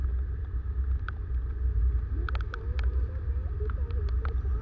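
Honda motorcycle riding slowly along a flooded road in the rain: a steady low rumble of engine and wind on the microphone, with scattered sharp ticks of raindrops striking the camera.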